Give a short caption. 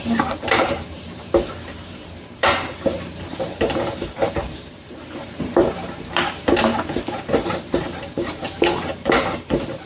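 Spatula stirring and scraping thick mashed squash in a metal pan, with irregular knocks and scrapes against the pan.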